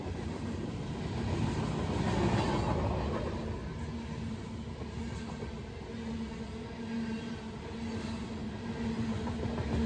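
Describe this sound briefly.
Union Pacific grain train passing.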